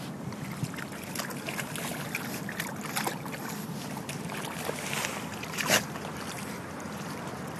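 Retrievers splashing and digging in a shallow mud puddle: irregular sloshes and splats of muddy water, with one louder splash about five and a half seconds in, over a steady background hiss.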